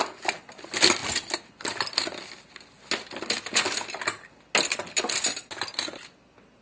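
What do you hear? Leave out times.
A hand rummaging through a cluttered kitchen drawer, its contents rattling, clinking and rustling in irregular bursts with short pauses.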